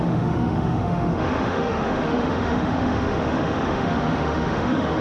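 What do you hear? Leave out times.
Steady, loud rushing noise inside a Su-35 fighter's cockpit in flight: jet engine and airflow noise.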